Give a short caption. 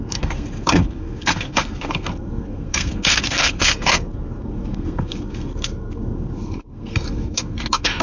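A few sharp clicks and taps.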